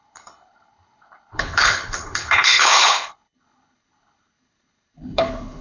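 Hard plastic knocks and rattles of a Dyson cordless stick vacuum and its floor dock being handled, a cluster of sharp clacks, then, near the end, a softer clunk as the vacuum is slotted into the dock.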